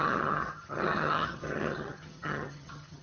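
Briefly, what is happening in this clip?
A litter of American bully puppies play-fighting, growling in short, irregular bursts on and off throughout.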